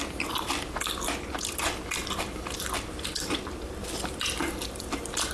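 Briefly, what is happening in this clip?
Close-miked chewing and mouth sounds from eating Chinese takeout: soft, irregular crunchy clicks.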